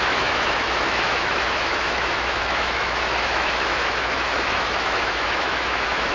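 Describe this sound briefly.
A large audience giving a standing ovation.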